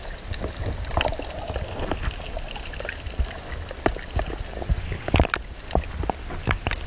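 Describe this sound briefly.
Underwater sound picked up through a GoPro's waterproof housing: a muffled low rumble of moving water with gurgling, broken by scattered sharp clicks and knocks.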